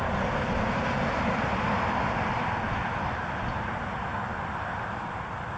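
Steady rush of highway traffic, a continuous noise without distinct events that eases slightly toward the end.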